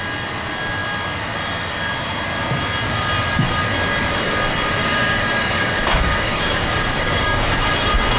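A standing locomotive's machinery running: a steady whine with several high tones over a broad rush, growing slightly louder, with a single sharp click about five and a half seconds in.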